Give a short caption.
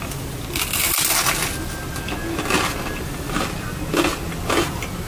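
Crunchy WASA whole grain crispbread being bitten and chewed.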